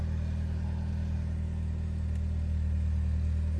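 Toyota Camry engine idling at about 1000 rpm, heard inside the cabin as a steady low hum.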